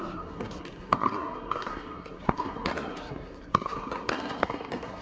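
A fast pickleball rally: paddles strike the hollow plastic ball with sharp pops, about one every half second to second, each leaving a short ring.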